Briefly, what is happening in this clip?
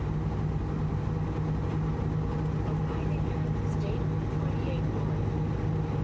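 Steady engine and road noise heard inside the cabin of a moving vehicle, a constant low hum that holds even throughout.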